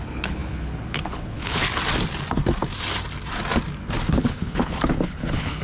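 Plastic packaging rustling and crinkling, with irregular clicks and knocks of parts and cardboard being handled, over a low steady background rumble.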